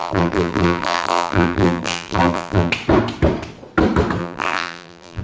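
A rapid run of sharp hand slaps or taps, about three or four a second, fading out about a second before the end.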